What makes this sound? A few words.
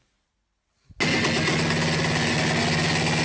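cat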